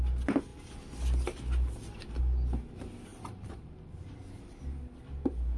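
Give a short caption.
A cardboard motherboard box handled and turned in the hands: dull low thumps from the handling.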